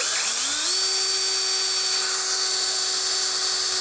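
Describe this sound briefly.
Electric hand drill boring an eighth-inch hole through a wooden bench dog.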